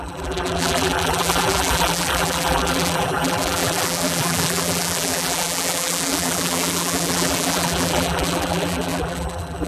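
Spinning foam wrap brushes of a Washworld Profile MAX automatic car wash scrubbing a soap-covered car, a steady wet swishing hiss of brushes and water. It swells around five and a half to six and a half seconds in and eases off toward the end as the brushes move away.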